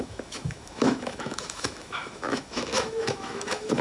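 A black cardboard box being opened by hand: scattered taps, scrapes and rustles of the box and lid being handled, with one sharp knock about half a second in.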